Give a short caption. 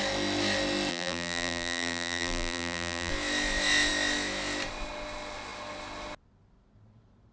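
Electric motor spinning a polishing wheel, with a steady hum under the rasping hiss of a steel axe head pressed against the wheel.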